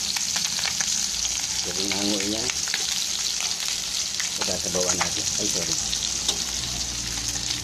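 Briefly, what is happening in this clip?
Pork steak slices pan-frying in hot oil: a steady sizzle with fine crackling spatter.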